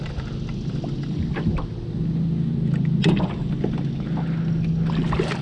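Low steady hum of a bow-mounted electric trolling motor, with scattered sharp clicks and knocks on the boat, the loudest about three seconds in.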